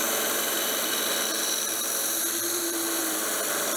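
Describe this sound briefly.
Small bench belt sander running steadily, with the rasp of a piece of wood being sanded against the moving belt.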